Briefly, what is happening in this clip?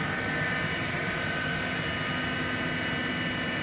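Johnford TC-35-CS CNC lathe running: the spindle drive whines up and back down in pitch.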